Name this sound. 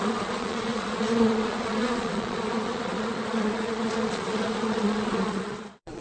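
bee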